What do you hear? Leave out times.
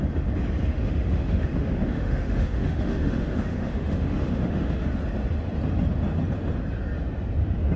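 Freight train cars, double-stack container well cars among them, rolling past close by: a steady, loud rumble of wheels on rail with clickety-clack over the rail joints.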